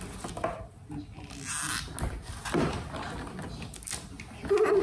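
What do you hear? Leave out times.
Hand-work noises from crafting with a hot glue gun: scattered clicks and taps.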